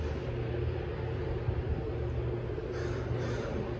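A steady low rumble and hum, with a brief soft rustle about three seconds in.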